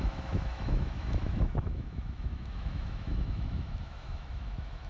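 Wind buffeting the microphone: an uneven low rumble with no steady tone, easing slightly in its upper range about two seconds in.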